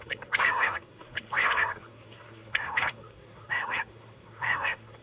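Quail calling over and over, a short harsh call about once a second, seven times, over a steady low hum.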